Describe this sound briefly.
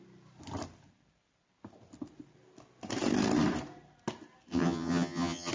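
Clear plastic wrap, an invoice pouch and packing tape being cut, peeled and torn off a cardboard box, crinkling, scraping and tearing in irregular bursts with short pauses between them.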